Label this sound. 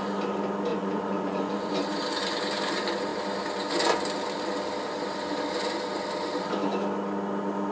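drill press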